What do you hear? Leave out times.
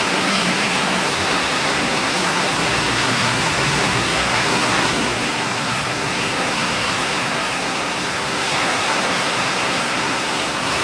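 Heavy rain pouring steadily: a dense, even hiss of rain on a road and roadside.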